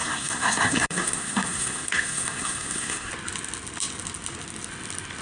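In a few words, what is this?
soda fizz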